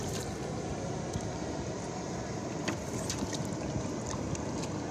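Water swishing and lapping around a person wading waist-deep while handling a cast net, a steady rush with a few light clicks.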